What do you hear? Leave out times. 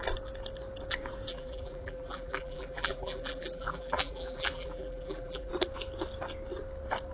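A person chewing raw kenikir (cosmos) leaves dipped in sambal close to the microphone: a run of small irregular chewing clicks, over a faint steady hum.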